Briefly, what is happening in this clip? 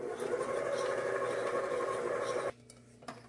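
Tilt-head stand mixer with a glass bowl.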